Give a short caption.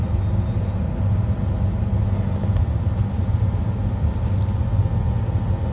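Inside a Queensland Rail NGR electric multiple unit carriage: a steady low rumble as the train pulls away from the station.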